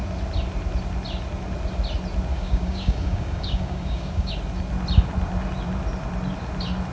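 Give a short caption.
A small animal outdoors chirping steadily.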